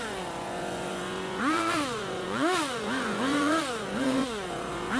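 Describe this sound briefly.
Yanmar SV40 mini excavator's diesel engine working: a steady drone broken many times by short surges whose pitch climbs and falls back, as the machine's speed changes under work.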